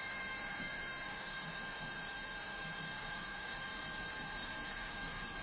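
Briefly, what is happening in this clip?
Electric hot air blower running steadily with a high motor whine, heating an iPod Nano's frame to soften the screen adhesive.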